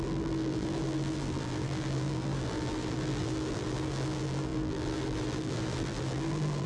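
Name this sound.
outboard motor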